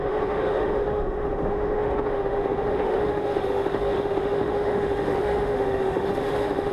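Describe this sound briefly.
Goped GTR scooter's small two-stroke engine running under way.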